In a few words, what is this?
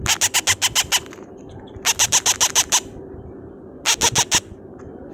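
parrot chick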